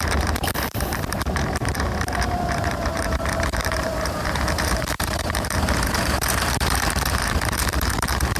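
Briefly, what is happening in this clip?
Riding noise from a scooter: wind buffeting the microphone and road rumble, with frequent small knocks and rattles over the road surface.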